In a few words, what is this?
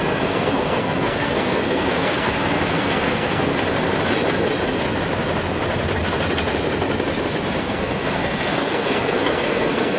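freight train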